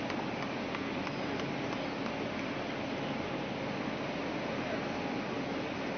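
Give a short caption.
Steady machinery hum in a large locomotive shed with crowd chatter underneath.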